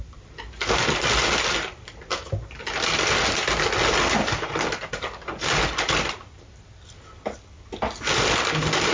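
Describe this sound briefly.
Brown paper takeaway bag rustling and crinkling in several bursts as food is taken out of it.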